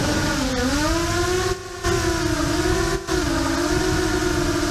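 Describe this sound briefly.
Brushless motors and propellers of an EMAX Nighthawk 250 FPV quadcopter (EMAX MT2204 2300KV motors) whining with throttle.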